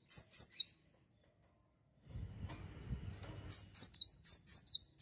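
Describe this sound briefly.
Cinereous tit (gelatik wingko) singing: four bouts of rapid high notes, about eight to ten notes in each.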